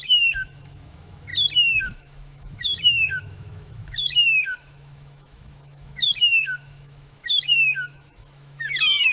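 Magpie shrikes calling: a sad, crying string of clear whistles, each call sliding down in pitch, repeated every second or so with a short break about halfway. Near the end two birds' calls overlap.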